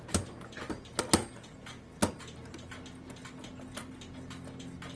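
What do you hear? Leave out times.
Small metallic clicks and taps of brass clock-movement parts being handled as the plate is worked down over the wheel pivots.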